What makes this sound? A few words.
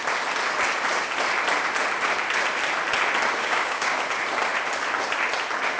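applause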